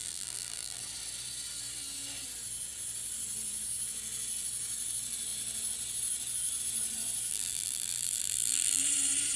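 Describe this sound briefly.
Tiny motor and gears of a Tomytec Moving Bus System N-scale model bus whirring with a high whine as the bus drives around its roadway.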